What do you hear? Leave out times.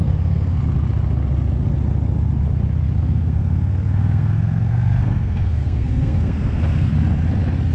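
Harley-Davidson V-twin motorcycle engine running steadily under way, heard from the rider's seat as a deep, even low note.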